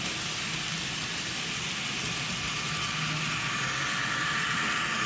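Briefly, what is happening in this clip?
N scale electric model trains running around their track loops: a steady whir of small motors and metal wheels rolling on the rails.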